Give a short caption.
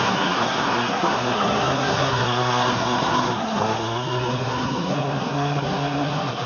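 Monster truck engine running loudly, its pitch shifting up and down as the truck drives.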